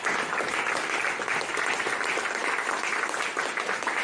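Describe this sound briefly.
Audience applauding: dense, steady clapping from a roomful of people that starts at once and keeps up without a break.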